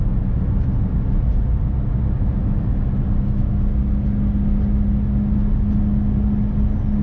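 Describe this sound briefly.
Renault Clio Symbol's engine running steadily under way, with tyre and road rumble, heard from inside the cabin.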